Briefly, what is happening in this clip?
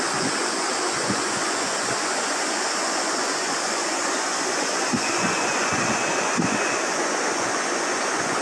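Steady rush of a small mountain stream, an even hiss that does not change, with a few faint soft knocks now and then.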